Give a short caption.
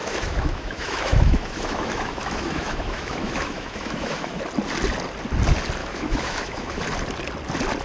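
Wind buffeting the microphone in repeated gusts, over small waves washing across a shallow shore.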